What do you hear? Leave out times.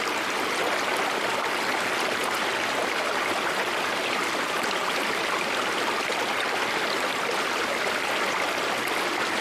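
Shallow stream running over rocks: a steady, even rush of flowing water.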